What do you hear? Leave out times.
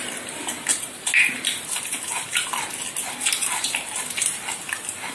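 A person eating pakhala (water-soaked rice) by hand at close range: irregular wet squelches and drips from the watery rice, with lip-smacking and chewing clicks.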